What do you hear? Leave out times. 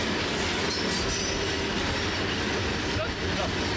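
Loaded iron-ore freight train rolling along, heard from on board the ore wagons: a steady, heavy rumble and rattle of the wagons and wheels on the track.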